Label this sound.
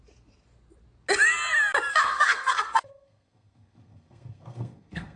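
dog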